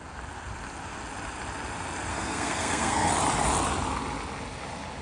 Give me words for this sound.
Sound effects > Vehicles
car sunny 10
car, engine, vehicle